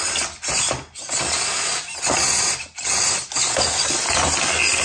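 Mini RC crawler's small electric motor and gearbox running in about five short bursts of throttle. The wheels push against a Duplo brick glued on the ramp, and the truck does not get over it.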